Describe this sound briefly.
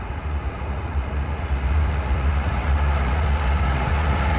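Approaching freight train led by diesel-electric locomotives: a low engine rumble and drone growing steadily louder as the train nears.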